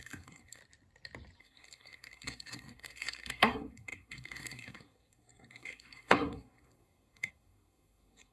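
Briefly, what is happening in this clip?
Ice water sloshing and ice cubes clinking against a drinking glass as a die-cast toy truck is dunked and swirled in it, with two sharp clinks.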